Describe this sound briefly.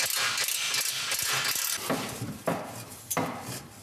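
A ratchet tool undoing the exhaust fasteners under a car: several bursts of whirring, ratcheting tool noise, with sharp metallic clicks between them.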